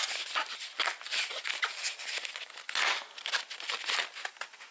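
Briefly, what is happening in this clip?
A thumb drive's card-and-plastic blister pack being torn and pried open by hand: steady crinkling and tearing.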